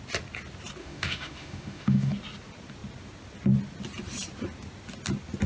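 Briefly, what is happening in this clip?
A square of double-sided origami paper being folded and creased by hand: scattered crisp rustles and clicks of the paper, with a few soft low thumps of hands pressing it flat against the table.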